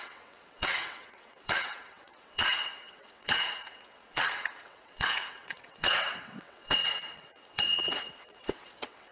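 Sledgehammer striking a steel splitting wedge driven into a firewood log: ten sharp metal-on-metal blows about one a second, the last two ringing with a clear tone, then only faint small clicks.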